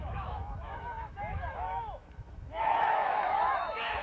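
Many voices yelling and cheering, swelling much louder near the end, with wind rumbling on the microphone.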